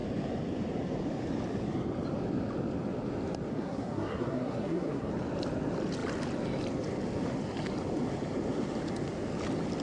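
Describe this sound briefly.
Wind buffeting the microphone: a steady low rushing noise, with a few faint clicks.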